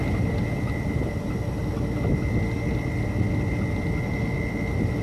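Cargo truck cruising on the highway, heard from inside the cab: a steady low drone of engine and tyre noise with a thin, steady high whine over it.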